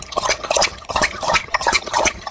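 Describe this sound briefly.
Small dog lapping beer from a full pint glass.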